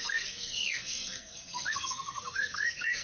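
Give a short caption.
Caged songbirds.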